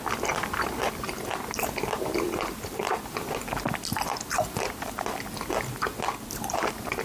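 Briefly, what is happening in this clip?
Close-miked biting and chewing of wild raspberries pulled off wooden skewers: a dense run of small wet clicks, with several louder bites spread through.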